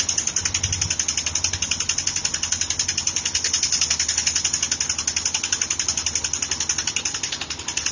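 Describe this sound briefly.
Horizontal boring rig cutting a 500 mm bore under a road, its bore head turning in the exit hole: a fast, even mechanical clatter over a low engine hum.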